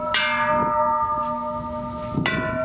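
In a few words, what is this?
temple bell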